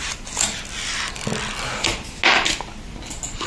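Handling sounds from unboxing a new iPhone: the paper screen wrap rustling as it is pulled off, then a few sharp clicks and taps as the phone is lifted against the cardboard box. The loudest tap comes about two and a half seconds in.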